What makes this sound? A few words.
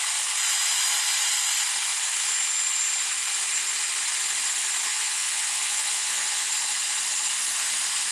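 jigsaw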